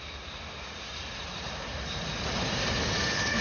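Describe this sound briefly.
Freight train hauled by an EH500 electric locomotive approaching and passing close by.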